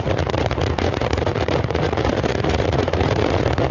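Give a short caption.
Dense fireworks barrage: shells bursting so close together that the bangs merge into a continuous rumble, with crackling on top.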